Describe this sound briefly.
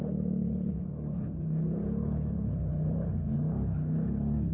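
Off-road vehicle engines running and revving.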